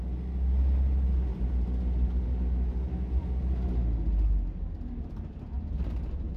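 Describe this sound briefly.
Transbus Dart SLF single-decker's diesel engine heard from inside the saloon.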